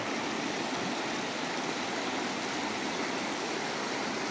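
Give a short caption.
Shallow mountain stream rushing over rocks and small rapids, a steady, even rush of water.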